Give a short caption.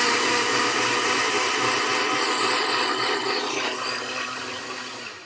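Ninja personal blender running, blending a juice of pineapple juice, lime, cucumber and ginger.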